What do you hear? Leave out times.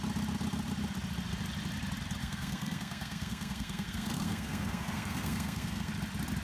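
Several V-twin motorcycles, a Ducati Scrambler and a Harley-Davidson among them, idling together with engine revs rising and falling several times as the bikes pull away.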